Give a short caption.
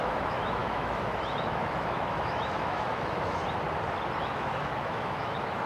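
Steady hiss of road traffic noise.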